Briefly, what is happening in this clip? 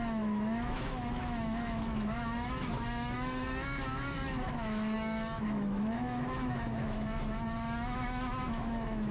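Honda Civic VTi rally car's four-cylinder VTEC engine heard from inside the cabin under hard acceleration.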